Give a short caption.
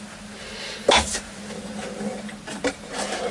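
Rubbing and scraping of parts being worked by hand in a 3D printer's frame, as the packed Y-axis assembly is tried for a way out.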